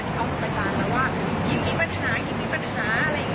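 A woman speaking Thai to reporters, over steady traffic noise.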